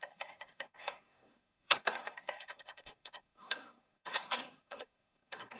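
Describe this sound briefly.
Computer keyboard typing: runs of quick key clicks with short pauses between them, as a line of text is deleted and retyped.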